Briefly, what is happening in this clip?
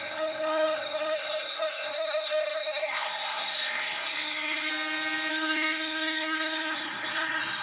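Rotary tool running as the spindle of a homemade CNC router, giving a steady high whine.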